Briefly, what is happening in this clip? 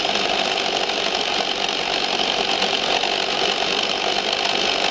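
Electric motor and gearbox of a Tamiya Ford F350 RC 4x4 truck running steadily as it drives, a constant whine picked up by a camera mounted on its hood.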